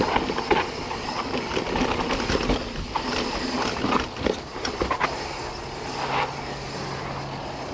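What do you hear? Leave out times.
A 2021 Specialized Stumpjumper Evo mountain bike rolling down a rocky sandstone and dirt trail.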